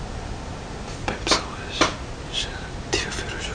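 A man whispering softly: a string of short, breathy syllables with hissing s-sounds and no voiced speech.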